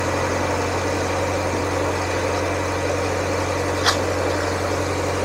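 A narrowboat's inboard engine running steadily at cruising speed, a constant low hum carried through the hull. A single brief click about four seconds in.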